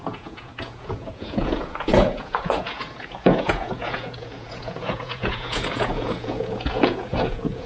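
Irregular knocks, clicks and shuffling at a wooden goat milking stand, as a goat eats treats with her head in the stanchion and a stainless steel milk pail is handled beside her. The loudest knocks come about two seconds and three and a half seconds in. A faint steady low hum starts about halfway through.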